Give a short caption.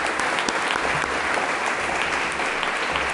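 Audience applauding: steady clapping from a crowd.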